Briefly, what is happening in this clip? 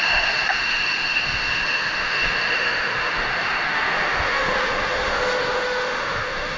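F-16 fighter jet's turbofan engine running with a steady high whine as the jet rolls along the runway.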